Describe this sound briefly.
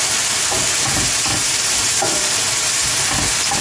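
Button mushrooms sizzling in butter in a stainless steel frying pan as they begin to brown, stirred with a wooden spoon that now and then clicks and scrapes against the pan.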